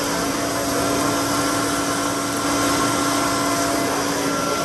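Steam locomotive built by VEB Lokomotivbau Karl Marx Babelsberg standing at rest, giving off a steady hiss with a faint low hum.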